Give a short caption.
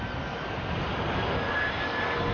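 Airbus A340-300 airliner on landing approach, its four CFM56-5C turbofan engines running as it passes low and close.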